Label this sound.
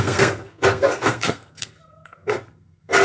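water tap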